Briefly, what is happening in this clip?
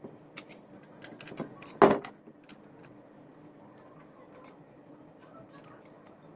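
Light metallic clicks and clinks from the metal parts of a stripped microwave oven magnetron and its cooling fins as they are handled and worked with pliers.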